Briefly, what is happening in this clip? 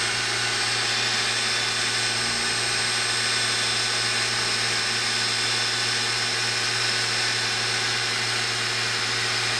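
Citizen M16 CNC Swiss-type lathe running: a steady machine hum with several held tones over a broad whir, holding the same level throughout.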